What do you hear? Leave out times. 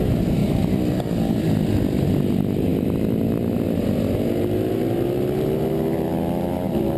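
Supermoto pit bike's YX 140 cc single-cylinder four-stroke engine at racing pace, heard from on board: its pitch repeatedly climbs as it revs out through the gears and drops off into the corners.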